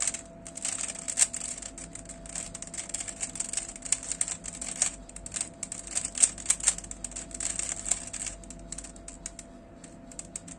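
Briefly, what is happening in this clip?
Stickerless plastic 3x3 puzzle cube being turned quickly by hand: rapid clicking and clattering of the layers, in runs with short pauses between them.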